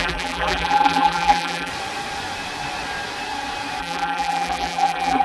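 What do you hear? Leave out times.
FPV quadcopter's brushless motors and propellers whining in flight, picked up by the onboard action camera.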